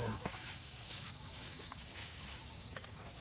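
A steady, high-pitched chorus of insects droning without a break.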